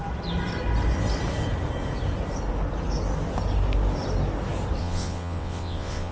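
Outdoor park ambience: a steady low rumble with scattered short bird chirps.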